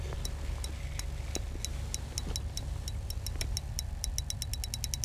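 Spinning reel clicking while a hooked fish is played on light line: a run of sharp ticks that speed up after about three and a half seconds, over a steady low wind rumble.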